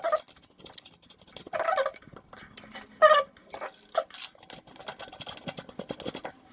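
Open-end wrench turning and tightening a new Epic bearing pedal's steel spindle into a bicycle crank arm: a run of irregular metallic clicks and clinks, denser in the second half.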